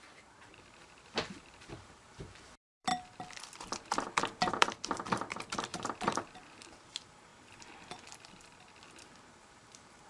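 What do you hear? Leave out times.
Fish paste being mixed and kneaded by hand in a glass bowl, with scattered clicks and squelches.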